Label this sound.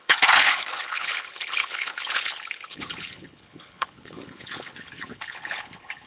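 water splashing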